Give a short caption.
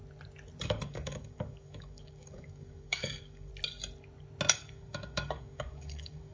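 Raw cubed chicken breast pushed off a ceramic plate with a metal utensil into a plastic food-processor bowl: scattered clinks and scrapes of metal on china, with soft wet squishes of the meat. A faint steady hum runs underneath.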